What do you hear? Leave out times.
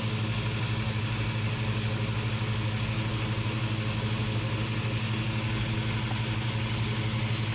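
Steady low mechanical hum, even and unchanging.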